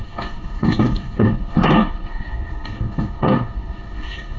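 A run of dull knocks and bumps as a tire and wheel are wiggled and turned by hand onto the hub studs. The loudest knock comes about two seconds in, with smaller ones before and after.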